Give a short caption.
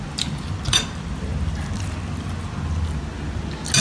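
A metal spoon clinking against the dishes as food is scooped and served: two light clinks.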